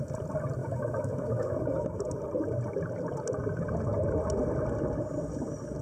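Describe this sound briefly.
Underwater ambient noise: a steady muffled rush of water.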